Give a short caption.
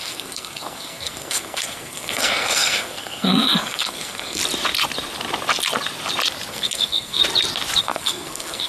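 People eating rice and curry with their hands: scattered short smacks, clicks and chewing noises.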